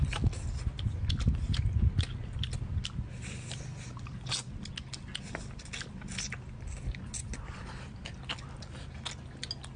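Close-up eating sounds of a person biting and chewing braised pig's trotter, with many short wet mouth clicks and lip smacks.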